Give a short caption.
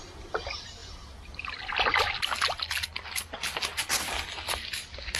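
Freshly landed roach flapping on the stones and dry grass of the bank.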